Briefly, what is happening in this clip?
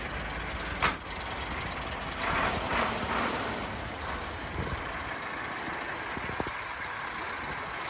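Diesel engine of a Ford L8000 truck idling steadily.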